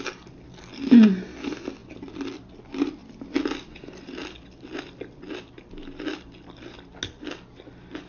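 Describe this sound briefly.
Close-miked bite into a beer-battered onion ring.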